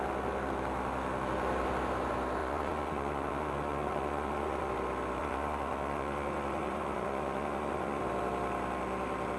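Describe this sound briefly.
Paramotor engine running steadily in flight.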